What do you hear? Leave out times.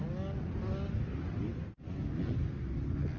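Motocross dirt bike engines on the track, revving up and falling away over and over as the riders accelerate and shift.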